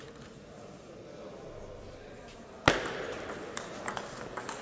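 Table tennis rally: faint ball taps at first, then a loud sharp hit about three seconds in, followed by quick clicks of the celluloid ball off the bats and table, about three a second.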